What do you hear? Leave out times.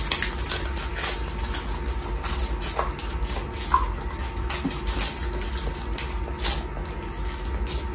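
Crinkling and rustling of foil baseball-card pack wrappers being opened and cards being handled: a steady run of small crackles and clicks, over a faint steady hum.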